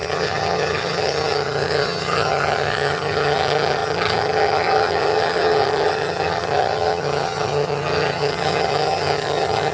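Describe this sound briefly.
Electric scroll saw running steadily, its reciprocating blade cutting a thin wooden board along a curved line.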